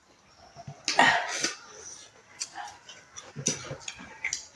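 Sounds of eating rice and curry by hand at the table: small clicks and mouth noises. A loud, short, breathy burst comes about a second in, and a smaller one near the end.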